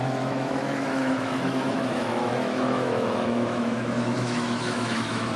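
Stockcar engines running at low revs as the cars circulate, a steady drone.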